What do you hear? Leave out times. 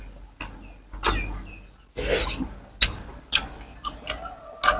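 Close-up eating sounds from a person chewing and gnawing bone-in chicken pieces: scattered sharp mouth clicks between short stretches of chewing.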